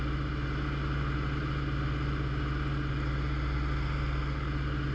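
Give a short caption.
A Yak-52's nine-cylinder M-14P radial engine and propeller running steadily in flight, heard from inside the cockpit as a loud, even drone.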